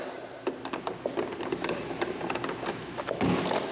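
Light clicks and taps of footsteps and handling while stepping through a doorway out onto a balcony, with one heavier thump about three and a half seconds in.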